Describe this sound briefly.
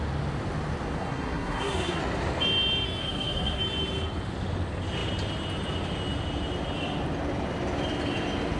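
Heavy road traffic passing steadily.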